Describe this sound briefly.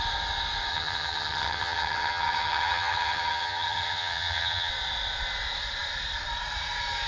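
Handheld electric wheel sander running steadily, a motor whine that wavers slightly in pitch as its wheel scrubs the burnt char off a cedar board to expose the grain.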